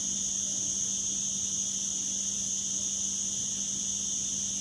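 Steady high-pitched background drone with a faint low hum underneath, unchanging throughout; no handling noise stands out.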